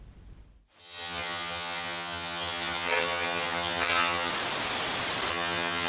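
Hail and rain pelting down: a dense, steady hiss that fades in after about a second, with two sharp knocks about a second apart near the middle.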